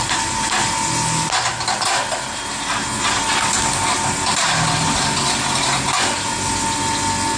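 Light knocks and clicks from a wire bird cage and its plastic feed cup being handled, over a steady hum with a faint high whine.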